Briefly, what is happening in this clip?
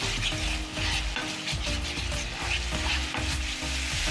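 Minced garlic and onion sizzling in a nonstick frying pan as a cooking-wine and syrup sauce reduces, with a wooden spatula stirring and scraping across the pan.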